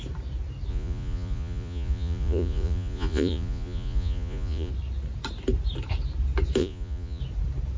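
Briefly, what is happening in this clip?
Scattered plastic clicks and knocks as the lid and flip-up straw spout are fitted and screwed onto a one-gallon plastic water bottle, over a low background rumble.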